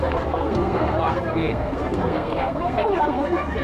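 A close crowd of fans chattering, many voices talking over one another with no single speaker standing out, over a low steady hum.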